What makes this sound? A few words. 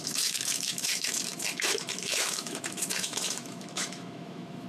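booster pack wrapper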